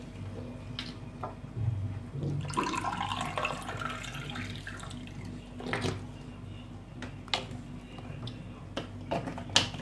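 Milk poured from a bottle into a glass, a splashing pour lasting about two seconds near the start, followed by a few sharp clicks and knocks of the cap and glass.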